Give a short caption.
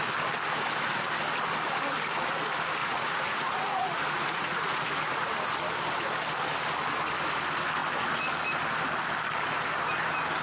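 Waterfall pouring into a lake, a steady rush of falling water.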